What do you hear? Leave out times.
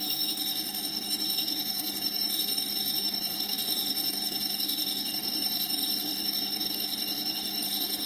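Homemade tool-and-cutter grinder running steadily with its cup grinding wheel spinning, a constant whine made of several steady tones over a low hiss.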